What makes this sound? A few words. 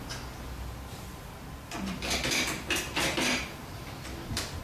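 desk handling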